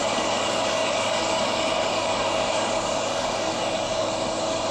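Heavy machinery engine running steadily: an even drone with a constant hum.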